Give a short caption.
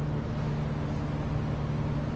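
A handful of sharp metallic knocks and clicks from hand tools and steel bearing parts being handled on a forklift mast during a bearing change.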